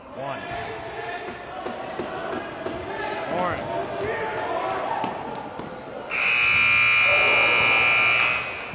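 Gym scoreboard buzzer sounding one steady blast of about two seconds, marking the end of the first half. Before it, crowd voices rise and carry on in the gym.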